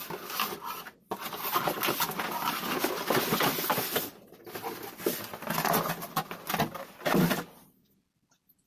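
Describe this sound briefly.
PC component boxes and packaging being handled and opened: irregular rustling, scraping and tapping of cardboard and plastic.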